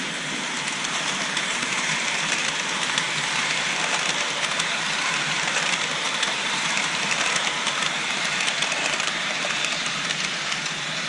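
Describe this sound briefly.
H0-scale model train hauling Roco BLS EW IV passenger coaches, rolling over plastic sectional track with a steady rattling hiss of wheels on rail.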